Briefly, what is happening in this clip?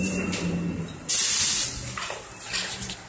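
Handling noises from a ceramic French press carafe moved about on a wooden table.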